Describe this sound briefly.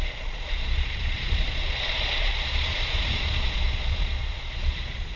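Airflow of paraglider flight buffeting the camera's microphone.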